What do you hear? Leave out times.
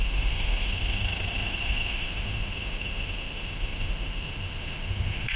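Zip-line trolley pulleys running along a steel cable.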